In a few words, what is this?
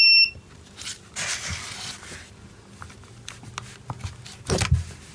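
buzzer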